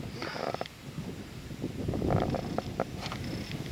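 Wind rumbling on the microphone, with a few faint knocks.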